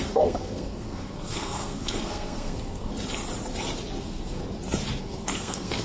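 Hand mixing mashed potato, vegetables and cornflour in a steel bowl: faint soft squishing and small clicks as the mixture is pressed and turned. Two sudden loud sounds in quick succession come just after the start.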